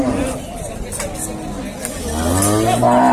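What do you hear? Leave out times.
Zebu cattle mooing.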